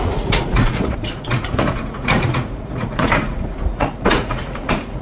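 Wire freezer basket and its plastic drawer tracks clicking and rattling in an irregular run of knocks as the basket's bar is worked under the lifted tracks.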